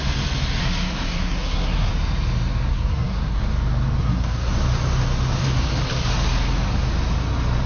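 Heavy truck's diesel engine droning steadily, heard from inside the cab while driving, with tyres hissing on a wet road. The hiss swells near the start and again about four and a half to six and a half seconds in.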